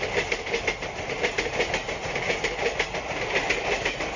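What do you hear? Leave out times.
Indian Railways passenger coaches passing close by at speed, their wheels clattering over the rail joints in a dense, steady clickety-clack.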